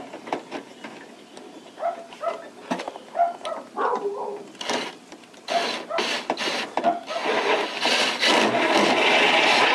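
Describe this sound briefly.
Cordless drill driving a screw through an aluminum gutter.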